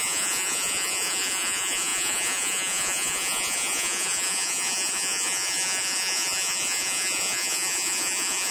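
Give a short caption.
A handheld electric woodworking power tool runs continuously under load, a steady motor whine with a dense high hiss, as it cuts along a hardwood plank.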